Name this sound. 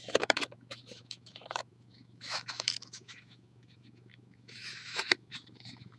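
paper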